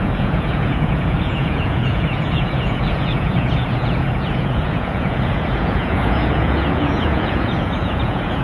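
Birds chirping: many short, quick, falling calls over a steady low background rumble.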